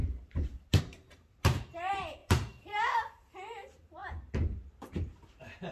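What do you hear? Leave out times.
A basketball bouncing on a concrete patio: many sharp bounces at an uneven pace, with voices in between.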